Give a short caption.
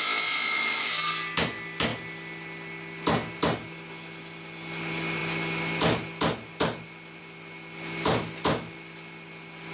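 Hammer blows on wooden planks, coming in quick clusters of two to five strokes with pauses between, over a steady low hum.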